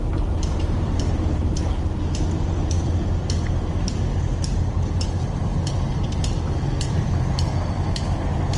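Steady low engine rumble, with light sharp clicks about twice a second over it.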